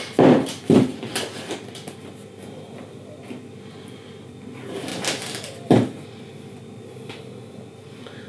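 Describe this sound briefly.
Plastic plant pots knocking against a tabletop while compost is filled and firmed around a tomato seedling.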